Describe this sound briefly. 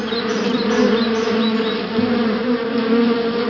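Honeybees buzzing around an open hive.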